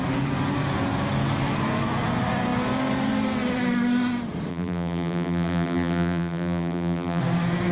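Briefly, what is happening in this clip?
A field of sport compact race cars running on a dirt oval: several small engines rev and accelerate at once, their overlapping pitches rising and falling as the cars go around.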